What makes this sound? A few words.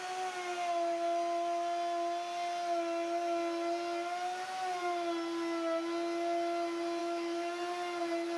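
router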